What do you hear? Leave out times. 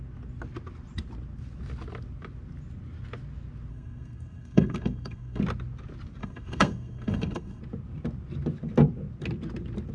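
Irregular sharp plastic clicks and knocks from a car's door trim panel and its push-in retaining clips being handled and refitted.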